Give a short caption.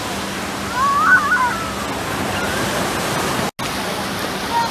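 Steady rush of small surf waves washing over the shallows of a sandy beach.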